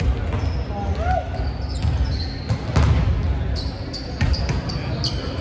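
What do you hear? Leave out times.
Volleyballs being hit and bouncing on a hardwood gym floor.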